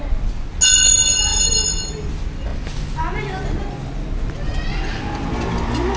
sounds in a narrow Dalmatian street - everyday life
childrens' voices, sounds coming from an open window
Croatia, August 1996